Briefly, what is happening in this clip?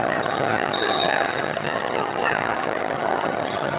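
Youth basketball game on an indoor court: a basketball bouncing on the floor and short high squeaks, over a steady chatter of many voices in a large hall.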